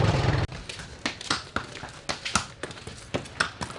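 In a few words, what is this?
hooves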